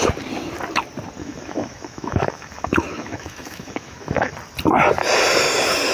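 Close-up eating sounds of a person eating rice by hand: scattered soft clicks and mouth smacks. About four and a half seconds in comes a louder, hissy sound that lasts about a second and a half.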